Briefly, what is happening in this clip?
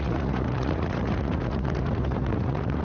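Engine of an open-cockpit Peugeot racing prototype running hard on track, getting louder as the car gathers speed, under heavy wind rush on the microphone.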